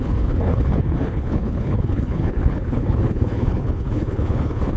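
Motorcycle engine running steadily while riding, heard from a camera mounted on the bike, mixed with wind rush and road noise.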